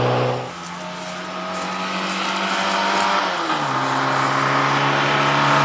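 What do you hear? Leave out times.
Fiat 125p rally car's engine revving hard under load, its pitch dropping sharply several times as it shifts gear or lifts off for corners.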